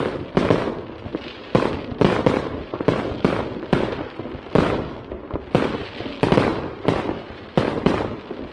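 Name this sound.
fireworks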